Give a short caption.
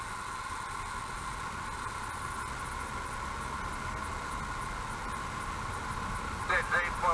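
Muffled, indistinct talking in a car cabin over low road and engine noise while driving.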